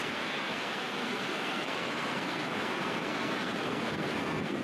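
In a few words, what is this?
wind and surf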